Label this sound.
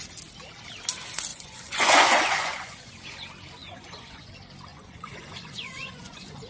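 water splashing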